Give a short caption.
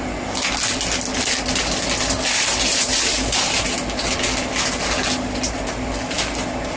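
A plastic instant-noodle packet (Vifon Phở Bò) crinkling and crackling as it is handled and torn open.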